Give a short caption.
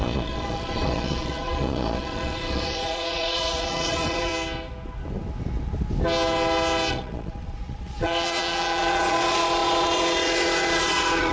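Canadian Pacific GE AC4400CW diesel locomotive sounding its multi-note air horn for a grade crossing.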